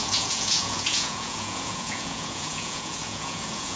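Overhead rain shower head running in a tiled shower stall: a steady spray of water.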